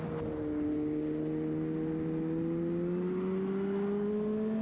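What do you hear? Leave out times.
Car engine under way, its pitch climbing as it pulls and falling back as it eases off or shifts, several times over.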